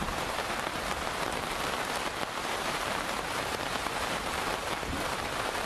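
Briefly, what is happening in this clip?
Heavy monsoon rain falling steadily on a wet road, a dense even hiss.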